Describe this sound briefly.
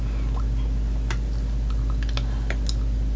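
Plastic novelty vampire fangs being fitted over the teeth: irregular small clicks and mouth sounds scattered throughout, over a steady low hum.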